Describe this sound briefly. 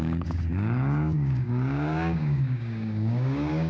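Ford Sierra's engine revved hard, its pitch swinging up and down again and again as the car drifts sideways on snow.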